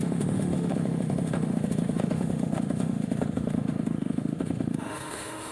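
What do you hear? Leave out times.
Backpack brush cutter engine running at high speed with a steady whine.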